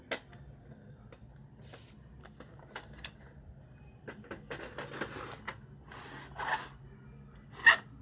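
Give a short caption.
Sheets of printer paper rustling and sliding as they are handled in a Ricoh SP 200 laser printer's paper tray, with sharp plastic clicks from the tray and its guides.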